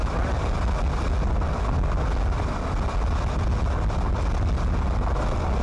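A vehicle driving at speed: steady road and wind noise with a deep rumble.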